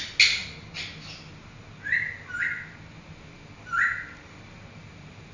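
African grey parrot calling: a quick run of sharp clicks, then three short whistled calls spread over the next few seconds.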